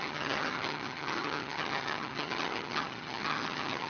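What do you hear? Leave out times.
Class 751/752 diesel locomotives working under load as they pull a loaded coal train away, their engines running steadily.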